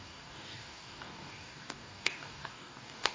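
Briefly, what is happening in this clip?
A handful of sharp, irregular plastic clicks and knocks from a new Royce reciprocating saw being handled as its blade is fitted into the clamp.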